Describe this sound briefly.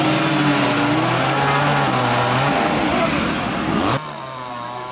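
Machinery engine running steadily and loudly, with a low steady hum.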